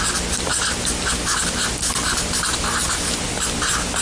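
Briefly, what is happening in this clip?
Felt-tip Sharpie marker writing on paper over cardboard.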